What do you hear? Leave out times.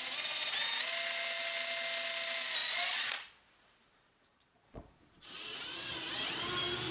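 Cordless drill with a twist bit drilling through an acrylic sheet: two runs of a steady motor whine.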